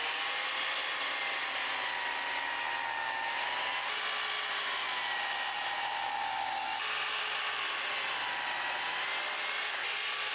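Festool sliding compound miter saw spinning up and running with a steady motor whine while it cuts 45-degree miters in walnut; the pitch shifts slightly a few times along the way.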